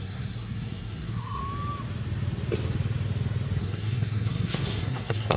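Steady low rumble like an engine running, with a thin, steady high-pitched whine above it. A short rising whistled note comes about a second in, and a few sharp clicks come near the end.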